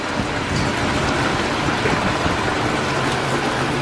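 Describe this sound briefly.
Steady rush of moving water in a boat lock chamber.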